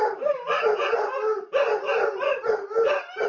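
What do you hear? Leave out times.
Two pet dogs howling together in a long run of wavering howls, broken by brief pauses.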